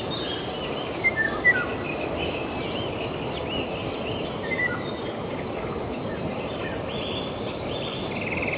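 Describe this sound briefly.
Crickets trilling in a steady, finely pulsing high tone.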